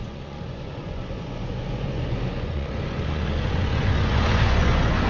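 A four-wheel drive approaching along a dirt track and passing close by: engine rumble and tyre noise on the gravel grow steadily louder, peaking near the end.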